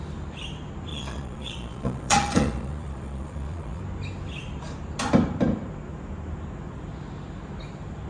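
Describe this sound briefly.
Dinner plates clinking and knocking as they are taken out of a kitchen cabinet and set down on the counter, about ten sharp clinks at irregular intervals, some in quick pairs. A steady low hum runs underneath.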